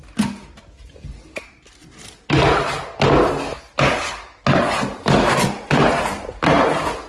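A hand knocking on a wallpapered wall at the baseboard, pressing a spliced wallpaper patch into place. About eight firm thuds at an even pace of roughly one and a half a second, starting a couple of seconds in.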